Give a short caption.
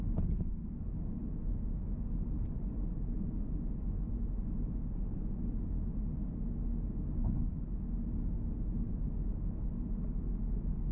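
Steady road and tyre noise of a car at highway speed, heard from inside the cabin as a low rumble.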